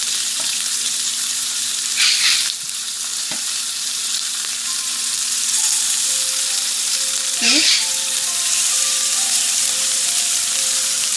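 Ahi tuna steaks sizzling on a hot grill pan, a steady hiss with two louder flares about two and seven and a half seconds in, the later one as another steak is laid on the pan.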